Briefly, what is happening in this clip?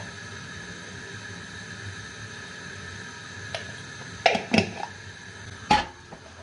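Glass jar with a screw-on metal lid being handled on a counter: a few faint clicks.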